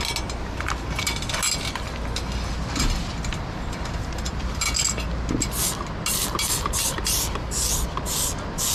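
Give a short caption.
Trigger spray bottle of waterless bug-and-sap cleaner pumped over and over onto an RV's painted front cap.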